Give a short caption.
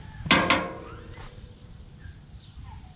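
Birds calling outdoors.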